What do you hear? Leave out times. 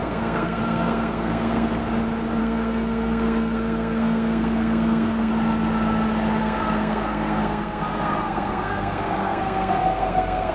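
Electric commuter train heard from inside the passenger car while running at speed: a steady rumble of wheels on rails with the whine of the electric traction motors.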